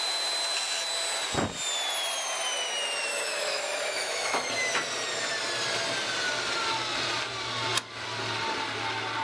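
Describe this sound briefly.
Electric grinding wheel running at speed with a steady high whine while grinding a steel washer clamped in a vise.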